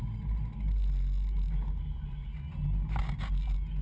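Low rumble of wind buffeting the microphone of a camera mounted on a moving bicycle, with a couple of short rattles about three seconds in.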